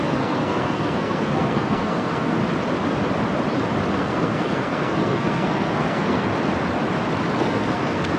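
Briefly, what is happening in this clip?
Steady rushing of a fast-flowing river's water.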